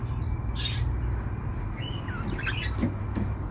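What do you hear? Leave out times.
Budgerigars chirping in short, scattered calls.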